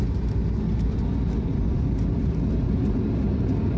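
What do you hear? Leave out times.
Boeing 737 MAX 8 with CFM LEAP-1B engines heard from inside the cabin just after landing.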